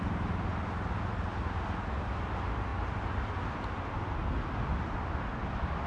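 Steady rushing jet noise from the CFM LEAP-1A engines of an Airbus A321neo on final approach, over a low rumble.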